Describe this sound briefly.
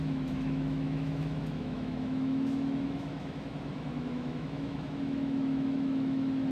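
Alexander Dennis Enviro400 double-decker bus heard from the upper deck as it drives. The engine and transmission drone steadily, and their pitch rises and falls several times as the bus speeds up, changes gear and slows.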